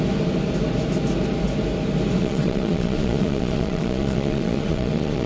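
Steady low room hum, with faint light scratchy rubbing of a paper towel wetted with nail polish remover against fingernails.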